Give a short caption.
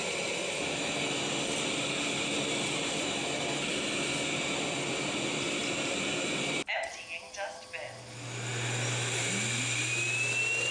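Roborock S7 MaxV robot vacuum running on pile carpet through its suction modes, a steady whir that gets a little louder as the mode steps up toward Turbo.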